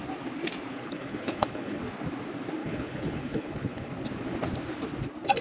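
Plastic building bricks of a partly built model helicopter clicking and ticking as they are handled, a few scattered sharp ticks over a steady background noise.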